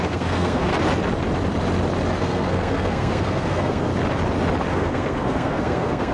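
Heavy wind noise buffeting the microphone of a vehicle moving at speed, over a steady low engine drone.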